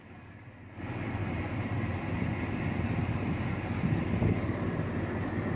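A road vehicle moving off about a second in, then running steadily, its engine hum and tyre noise on the sandy dirt road carrying on to the end.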